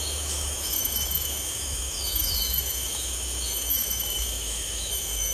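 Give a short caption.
Tropical forest ambience: insects keep up a steady high-pitched drone on several pitches at once.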